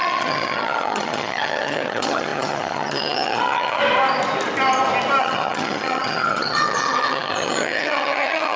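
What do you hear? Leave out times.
Shouting voices of players and spectators over a basketball bouncing on a hardwood gym floor, echoing in the hall.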